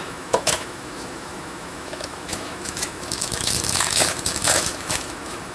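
A foil trading-card pack wrapper being torn open and crinkled by hand, a dense burst of crackling from about three to five seconds in, after a couple of light clicks near the start.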